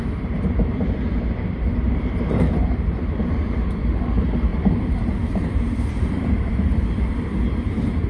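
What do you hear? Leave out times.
Running noise inside the passenger car of a JR West 287 series electric limited express: a steady rumble of wheels on rail, with a few faint knocks now and then.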